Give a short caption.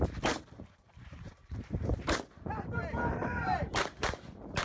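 Handgun shots on an outdoor range.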